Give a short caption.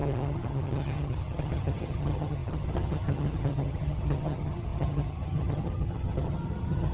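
Passenger train running, its wheels rattling over the rails in a steady clatter.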